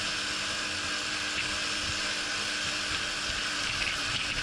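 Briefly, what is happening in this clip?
Honda Super Cub 50 moped's single-cylinder four-stroke engine running under way, heard from an onboard camera, its low note stepping to a new pitch a few times, under a steady rush of wind and road hiss.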